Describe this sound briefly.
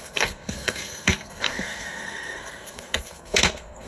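A deck of cards being shuffled and split by hand.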